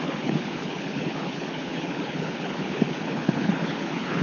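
Steady outdoor background noise, with two faint ticks about three seconds in.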